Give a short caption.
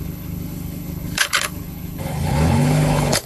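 A car engine idling low and steady, with a few sharp cracks.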